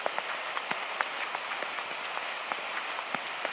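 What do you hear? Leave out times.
Shallow river water running over a stony bed: a steady rush with many small splashes and ticks scattered through it.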